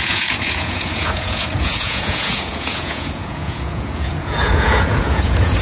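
Gloved hands digging and scraping through loose garden soil and rustling dried sweet potato vines, in short irregular bursts.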